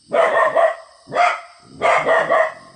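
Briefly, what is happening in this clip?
Young Jindo-mix puppy barking in sharp runs of two to several barks.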